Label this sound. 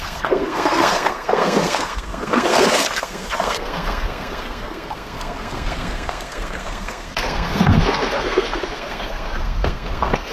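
water splashing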